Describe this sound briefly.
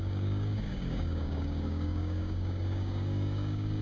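Motorcycle engine in city traffic.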